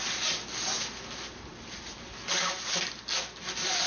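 A pipe being worked into a nylon fabric sleeve: a run of uneven scraping, rustling rubs of pipe against fabric, the strongest about two and a half seconds in.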